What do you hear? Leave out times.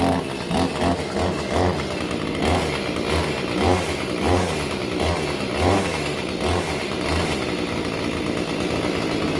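Echo CS-310 chainsaw's small two-stroke engine fires up from a cold start on part choke.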